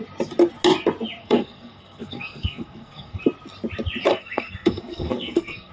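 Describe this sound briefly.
Screwdriver clicking and scraping on a screw in an amplifier cabinet, with knocks from handling the cabinet.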